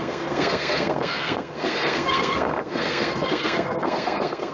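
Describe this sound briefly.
Diesel-hauled train running along the track: a steady rumble with wheels clattering on the rails and brief high squeals from the wheels now and then.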